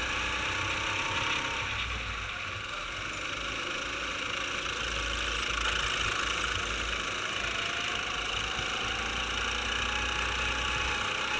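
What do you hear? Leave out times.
Racing kart engine heard from the driver's seat at race pace.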